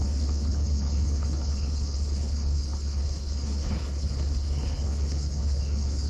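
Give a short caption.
A high, continuous chorus of crickets trilling, over a steady low rumble.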